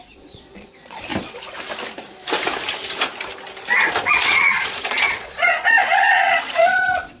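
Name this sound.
rooster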